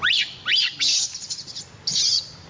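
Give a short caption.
Baby macaque crying: a few rising squeals.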